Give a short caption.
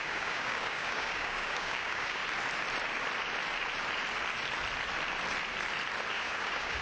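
Concert-hall audience applauding steadily and at length.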